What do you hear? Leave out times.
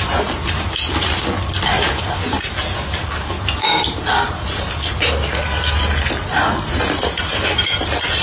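Close-miked eating: chopsticks clicking and scraping against a ceramic bowl, with chewing and slurping of noodles and rice in short bursts. A faint steady low hum runs underneath.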